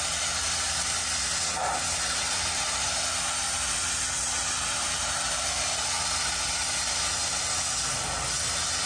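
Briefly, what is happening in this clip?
Pressure washer spraying floor mats: a steady hiss of water jetting onto the mats, with a faint low hum underneath.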